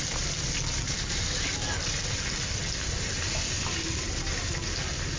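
Fish heads and fish pieces frying in hot oil in a pan: a steady sizzle with faint scattered crackles.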